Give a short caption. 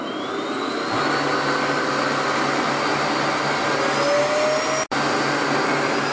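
Raycop UV bedding vacuum cleaner switched on: short beeps.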